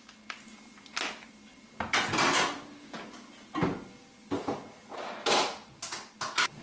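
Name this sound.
plastic pouch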